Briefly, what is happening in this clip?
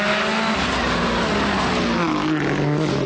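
Ford Fiesta R5 rally car's turbocharged four-cylinder engine revving hard, its note climbing and dropping through the gears.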